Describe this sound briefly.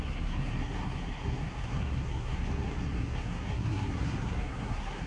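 Dump truck's diesel engine running under load, heard from inside the cab as it pulls a loaded trailer.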